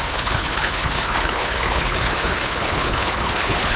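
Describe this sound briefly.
Wind buffeting the microphone outdoors.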